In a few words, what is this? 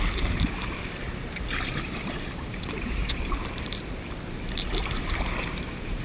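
kayak paddle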